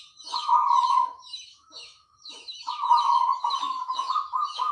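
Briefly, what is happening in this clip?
Zebra dove (perkutut) cooing over and over in short rolling phrases at a steady pitch, a few of them drawn out longer, while small birds chirp rapidly and constantly at a higher pitch behind it.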